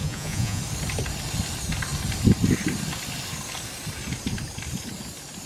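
Garden hose spray nozzle hissing as its jet of water spatters onto a sailboat's cap rail, washing off sanding dust. Irregular low bumps run underneath, loudest about two and a half seconds in.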